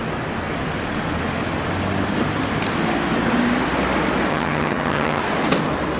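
Road noise of a car driving: a steady rush of tyres and engine that swells a little in the middle, with a small click about five and a half seconds in.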